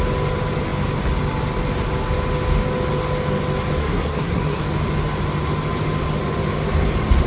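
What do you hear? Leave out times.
Scania K340 coach's engine humming steadily under way, with road and tyre noise, as heard from inside the passenger cabin.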